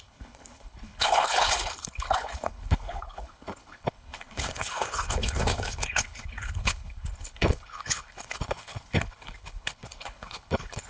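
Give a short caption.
Water sloshing and splashing in the shallows as a hooked fish is hauled out.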